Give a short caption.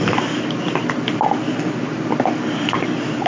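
American Staffordshire terrier chewing a hard white chew bone, its teeth clicking and knocking on it several times.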